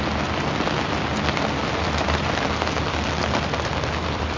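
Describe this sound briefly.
Steady rain falling on a fishing umbrella's canopy overhead and on the lake, an even hiss of drops.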